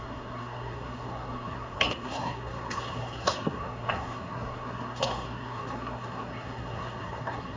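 Hands working raw chicken pieces in seasoned flour in a plastic bowl: faint soft squishing and rustling, with a few light taps, over a steady faint hum.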